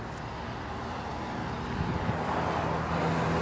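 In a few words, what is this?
car engine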